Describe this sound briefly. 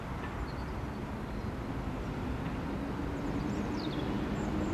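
City ambience: a steady low rumble of distant traffic with a few faint, short bird chirps.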